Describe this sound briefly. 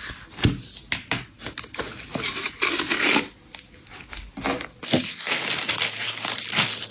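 Paper being torn and crinkled by hand, in irregular scratchy strokes with short pauses between them.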